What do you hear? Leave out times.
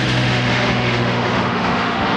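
Hawker Hurricane fighters' Rolls-Royce Merlin V12 engines running as the aircraft fly past.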